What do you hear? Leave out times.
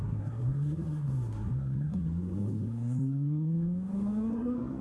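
BMW E90 M3's 4.0-litre V8, fitted with exhaust cutouts, pulling under throttle. The engine note climbs and drops back several times as the car accelerates and shifts, heard from inside the cabin.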